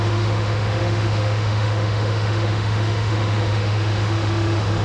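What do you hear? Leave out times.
International 1256 tractor's turbocharged six-cylinder diesel running steadily under load, together with the New Holland 790 forage harvester chopping standing corn and blowing it into the wagon.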